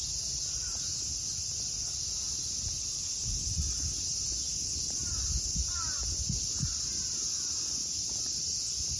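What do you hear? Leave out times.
Crows cawing several times over a steady high-pitched insect drone.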